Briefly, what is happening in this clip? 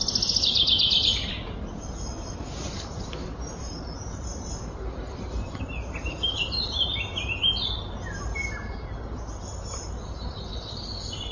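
Wild birds calling.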